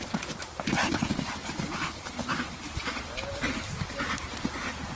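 Hoofbeats of a ridden horse on a sand arena, a quick run of dull strikes that are loudest in the first second and a half, then fainter.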